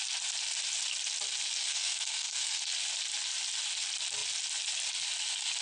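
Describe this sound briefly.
Suji (semolina) batter pakoras deep-frying in hot oil in a kadhai.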